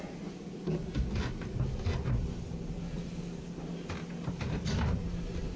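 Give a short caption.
Wooden galley cabinet doors and drawers being handled: a few scattered knocks and clicks.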